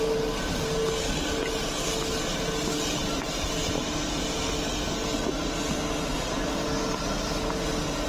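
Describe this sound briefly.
Steady mechanical hum of the dam's water pumping machinery, with water rushing and splashing as it pours from the outlet pipe into the reservoir.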